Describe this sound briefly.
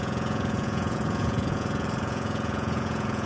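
Small boat's engine running at a steady speed while the boat is underway, an even, unchanging hum.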